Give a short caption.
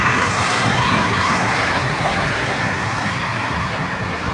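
Steady background noise of road traffic.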